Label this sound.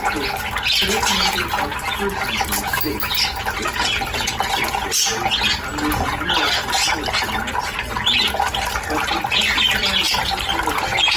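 budgerigar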